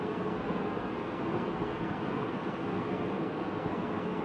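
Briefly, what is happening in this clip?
Steady mechanical hum and hiss of a running room appliance, even and unchanging, with a few faint steady tones in it.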